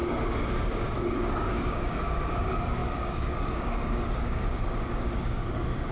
Taipei Station, Zhongzheng District - in the MRT stations